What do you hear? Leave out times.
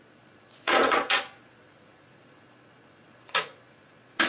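A small lock box being handled: a couple of light clicks and a knock.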